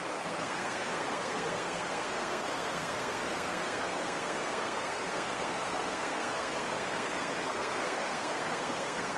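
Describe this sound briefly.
Waterfall cascading over rock.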